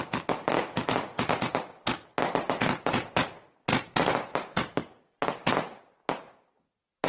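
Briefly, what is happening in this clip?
Roman candles firing, a string of sharp pops.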